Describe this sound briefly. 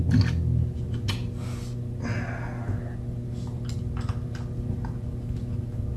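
Small screwdriver backing out the tiny screws of a laptop's hard-drive bracket: scattered light clicks and ticks of the bit and screws.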